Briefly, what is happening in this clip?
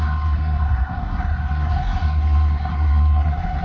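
Diesel-electric locomotives, led by Terminal Railroad's EMD SD60Is, climbing a grade under load: a deep, continuous engine rumble with a steady high whine over it.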